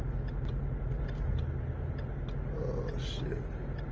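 Railroad crossing bell striking about twice a second over a steady low engine rumble from an idling vehicle, with a short hiss about three seconds in.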